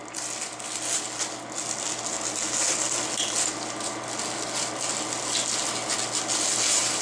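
Paper and plastic wrapping being handled: a continuous crinkling rustle, with a sharper crackle near the end.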